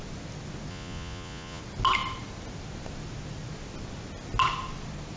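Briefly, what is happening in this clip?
Water droplets dripping into water.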